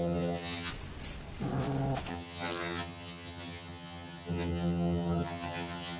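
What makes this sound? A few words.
cat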